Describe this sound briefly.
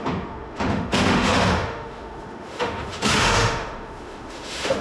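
A dozen or so irregular metallic clanks and knocks, each ringing briefly, as car body parts and hand tools are handled.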